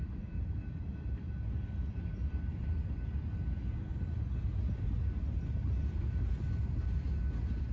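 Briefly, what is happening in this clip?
Freight train cars, covered hoppers and tank cars, rolling past close by with a steady, loud rumble of steel wheels on rail and a faint high steady tone over it.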